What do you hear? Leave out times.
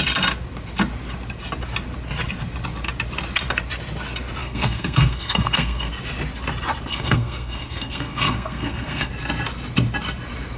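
Scattered small metal clicks, taps and scrapes of aluminium extrusion rails, screws and nuts being handled and slid into position.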